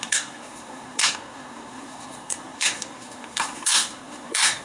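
3D-printed plastic phone case being snapped onto a Nokia Lumia 920: about six sharp plastic clicks spread irregularly as its edges are pressed into place around the phone.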